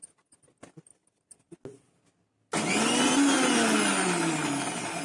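A few light taps as the steel jar is handled. About three seconds in, an electric mixer grinder switches on and runs loudly, grinding wet masala into a paste, its whine sliding lower.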